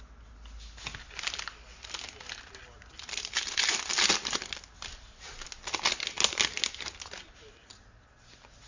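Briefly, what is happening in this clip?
Topps Tribute baseball card packs being torn open and their wrappers crinkled, in four loud crackling bursts, with quieter rustling of cards being handled in between.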